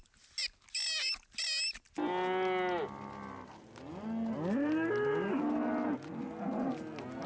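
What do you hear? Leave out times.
A run of farm animal calls in three parts.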